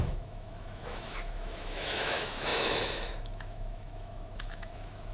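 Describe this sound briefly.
Handling noises from an unboxing.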